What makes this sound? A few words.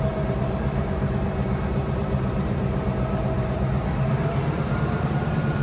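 locomotive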